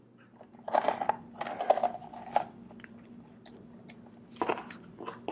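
A young German shepherd biting and crunching a microwaved, puffed Himalayan yak-cheese dog chew. There is one long bout of crunching starting about half a second in, then shorter crunches near the end.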